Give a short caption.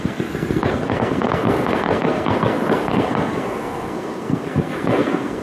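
Aerial fireworks display.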